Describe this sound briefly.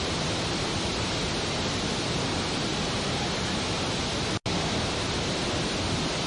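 Large waterfall pouring into a river: a loud, steady rushing hiss of falling water.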